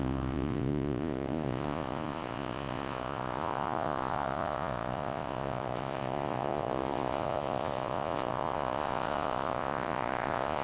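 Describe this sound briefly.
Highway traffic going by, a steady rush of tyres and engines that swells and eases as vehicles pass.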